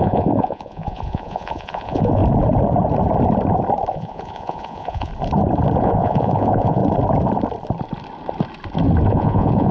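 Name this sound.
underwater water noise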